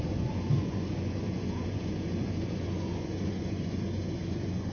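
An engine idling steadily with a low, even rumble.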